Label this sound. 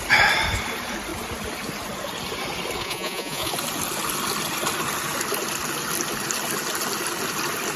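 stream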